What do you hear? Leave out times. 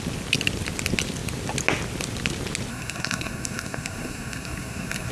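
Wood campfire crackling, with irregular snaps and pops over a low steady hiss.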